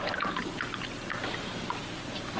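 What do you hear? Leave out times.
Champagne poured from a bottle into a glass, with a run of small ticks and splashes.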